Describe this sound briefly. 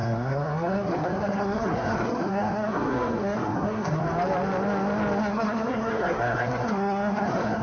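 Rally car engine heard onboard, pulling hard at high revs along a stage.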